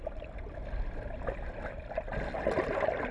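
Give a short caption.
Muffled rushing and sloshing of water heard through an action camera's waterproof housing held just under the sea surface.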